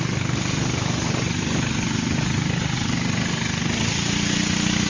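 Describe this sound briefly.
Small boat engine running steadily under way over a constant hiss.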